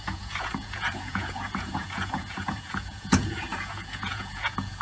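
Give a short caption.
Wooden spoon scraping and knocking against a nonstick frying pan in irregular strokes as melted sugar is stirred continuously while it caramelises.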